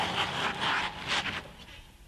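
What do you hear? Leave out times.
2014 Toyota Kluger SUV with a 3.5-litre V6 driving toward the roadside.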